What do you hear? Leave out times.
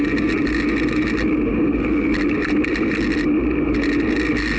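Steady, loud rush of wind buffeting the microphone of a bicycle-mounted camera on a fast downhill run.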